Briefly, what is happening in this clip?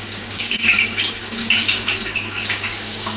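Cooking oil heating in a large steel pot, with faint scattered crackles and ticks as it warms.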